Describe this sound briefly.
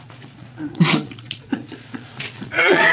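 Men laughing hard.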